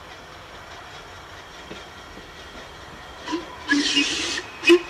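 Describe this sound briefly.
Ivatt 2MT steam locomotive No. 46447 approaching from a distance, a faint steady rumble of the train.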